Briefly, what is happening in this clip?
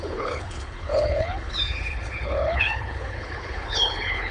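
Tabby kittens mewing.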